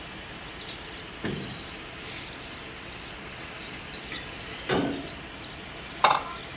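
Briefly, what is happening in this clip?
Scattered knocks and clinks of hand tools and metal filter canisters being handled while the filters are changed on a Caterpillar generator's diesel engine.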